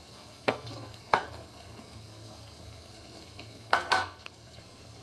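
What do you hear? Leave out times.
Onion pakoras of gram-flour batter deep-frying in hot oil in a kadai.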